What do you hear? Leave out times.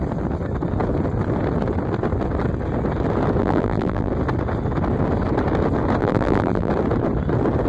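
A motorboat running at speed across open water, heard as a steady rush of wind on the microphone over the engine and the hull on the water.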